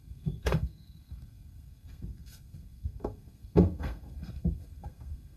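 A few scattered knocks and clicks on a wooden boat deck as a caught fish is handled, the loudest a little under half a second in and again about three and a half seconds in, over a low rumble.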